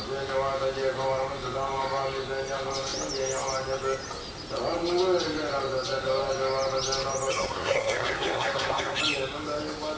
I have to guess at the time, but I know it was surprisingly early that we woke up to the sound of Buddhist chants being broadcast via loudspeaker over the village of Yuksom from the local temple. These chants went on for the whole day, and if my memory is correct also for the day after.
The chants are punctuated by percussion/horn crescendos, and interspersed with plenty of birdsong from outside the hostel window, and the occasional cockerel crow, engine or voice from the street.
Recorded on an OLYMPUS VN8600.
Sikkim, India, 12 June 2011